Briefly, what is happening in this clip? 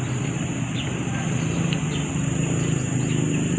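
Open-air ambience: scattered short, rising bird chirps over a steady low rumble and a constant high hiss.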